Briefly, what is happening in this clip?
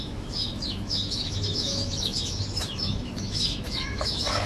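Many small birds chirping without a break, a dense chatter of short high chirps, over a steady low hum.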